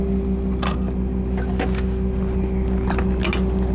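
Steady low mechanical hum from a truck-mounted pump hoist rig running, with a few sharp clicks and knocks as a submersible pump on its drop pipe is lowered into a well; the sharpest knock comes about three and a half seconds in.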